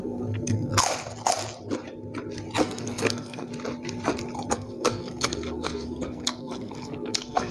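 Close, open-mouthed wet chewing and lip smacking of rice and smashed fried chicken (ayam geprek) eaten by hand, with many small clicks and a louder breathy slurp about half a second in.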